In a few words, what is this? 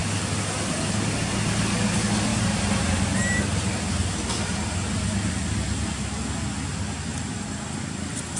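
vehicle engine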